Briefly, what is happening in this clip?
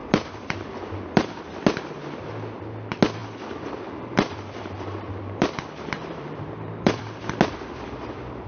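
Fireworks display.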